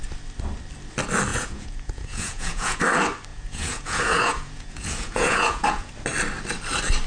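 A knife slicing ripe tomatoes on a wooden cutting board: about five short cutting strokes a second or so apart, with a sharp knock of the blade on the board near the end.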